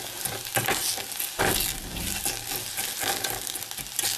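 Rice with garlic and parsley sizzling in hot olive oil in a stainless steel saucepan while it is stirred with a silicone spatula, which scrapes and taps against the pan. There is a sharp knock about a second in.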